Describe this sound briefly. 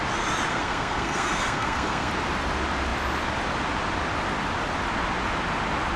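A crow cawing.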